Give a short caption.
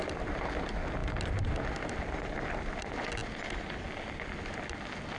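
Mountain bike tyres rolling over loose gravel: a steady crunching hiss with scattered sharp clicks of stones.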